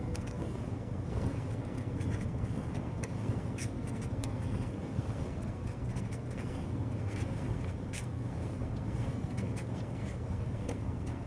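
Marker pen writing on paper in short, separate strokes, over a steady low hum.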